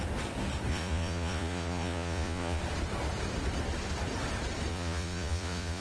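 Norfolk Southern freight train's gondola cars rolling past in a steady rumble, with the clickety-clack of wheels over rail joints.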